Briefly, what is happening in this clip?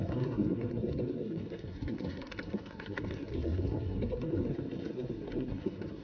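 Muffled underwater noise picked up through a camera's waterproof housing: a low, churning rumble of moving water.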